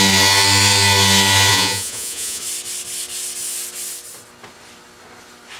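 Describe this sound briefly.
Electric sander fitted with a buffing pad running steadily, with a motor hum and a rushing hiss as it buffs paste wax over a shellac finish.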